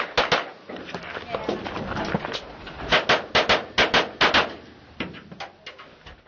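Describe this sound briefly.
Handgun shots fired in fast strings of several shots each, with short pauses between strings, during a timed practical pistol stage.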